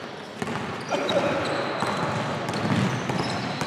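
Basketball being dribbled on a hardwood gym floor during play, with short sneaker squeaks and scattered players' voices echoing in the large gym.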